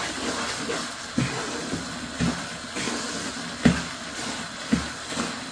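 Wooden spatula stirring a coarse ground-lentil mixture roasting in ghee in a non-stick frying pan: soft scraping with irregular knocks of the spatula against the pan, the loudest about three and a half seconds in.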